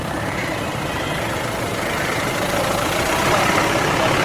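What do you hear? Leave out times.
Mahindra Bolero police jeep driving slowly out of a gate and past close by.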